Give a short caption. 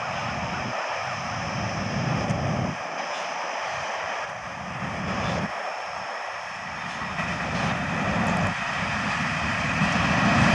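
Electric express train (WAP-4 locomotive with its coaches) approaching and passing at speed.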